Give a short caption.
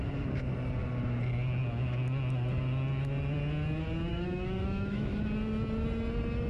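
Race car engine running at racing speed around an oval.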